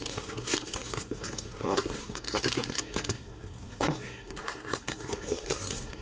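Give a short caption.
Plastic shrink-wrap being torn off a Topps Tier One trading-card box and the box opened: a run of irregular tearing and crinkling.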